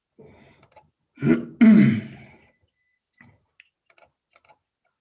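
A man clearing his throat about one and a half seconds in: a short rasp followed at once by a louder one that fades. A few faint ticks follow.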